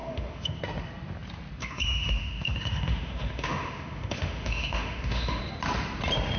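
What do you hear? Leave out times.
Badminton rally in a large hall: sharp, repeated racket strikes on the shuttlecock among footfalls and short shoe squeaks on the wooden court floor, echoing in the hall. Voices are heard in the background.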